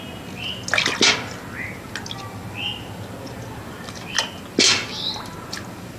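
Water in a steel pot splashing and dripping as a hand stirs it, with a few sharp splashes, the loudest about four and a half seconds in.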